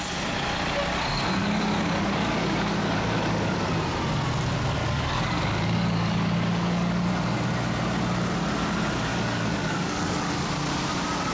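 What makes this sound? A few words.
fire truck siren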